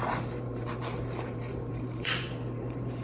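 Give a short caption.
Close mouth and hand sounds of eating a taco: soft squishy chewing with a few sharp clicks and crackles.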